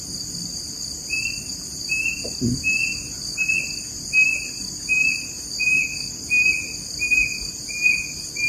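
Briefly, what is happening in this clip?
Steady night chorus of crickets, with an unidentified call over it.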